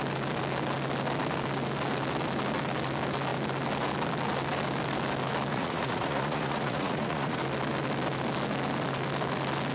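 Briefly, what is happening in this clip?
Helicopter in low, level flight, heard from inside the cabin: a loud, steady rush of engine and rotor noise over a constant low hum.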